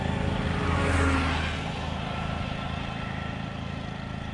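A motor vehicle passes by, swelling up about a second in and fading, over a steady low motor hum.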